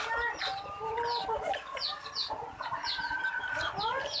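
Chickens clucking in the background, with a run of short, high, falling chirps repeating several times a second.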